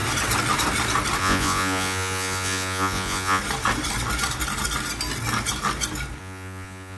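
Wire whisk stirring a yoghurt and egg sauce in a hot frying pan, its wires scraping and ticking rapidly against the pan over a soft sizzle; it gets quieter near the end.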